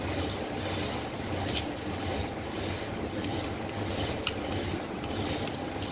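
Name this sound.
milling machine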